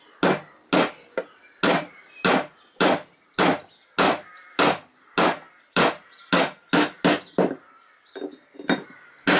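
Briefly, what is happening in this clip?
A hammer striking a wooden peg, driving it through a steel dowel plate to shave it round.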